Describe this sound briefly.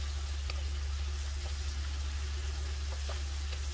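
Chopped shallots, garlic and chillies sizzling in hot oil in a non-stick wok, a steady hiss over a low hum.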